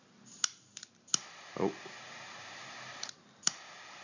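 Jet torch lighter being lit: sharp clicks of the piezo igniter, each followed by the hiss of the jet flame, a brief one first and then a steady hiss of about two seconds that cuts off, and one more click near the end.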